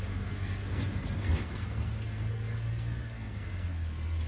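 Pickup truck engine running steadily with road noise, heard from the open back of the truck, with scattered clicks and a knock about one and a half seconds in.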